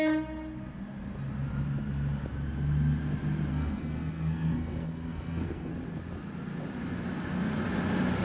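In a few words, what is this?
train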